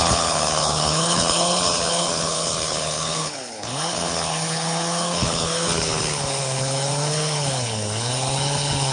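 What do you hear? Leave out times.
Stihl MS440 two-stroke chainsaw cutting through a felled ylang log.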